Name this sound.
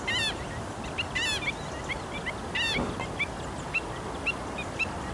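flamingo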